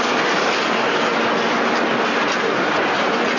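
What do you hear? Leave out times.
Loud, continuous rattling clatter with a faint low hum underneath, unchanging throughout.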